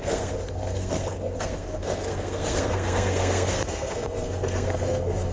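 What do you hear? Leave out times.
Footsteps crunching and brush rustling as someone moves through dry leaf litter and undergrowth, a dense run of crackles and scrapes.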